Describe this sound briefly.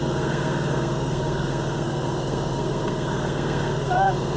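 Cat purring in a steady low rumble while one cat licks another's fur.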